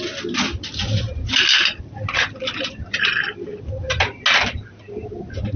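Rustling and light clicks of small puja items being handled, including a clear plastic packet crinkling, with a sharper click about four seconds in.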